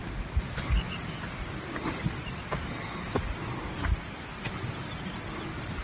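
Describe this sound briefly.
Crickets chirring in one faint, steady high tone.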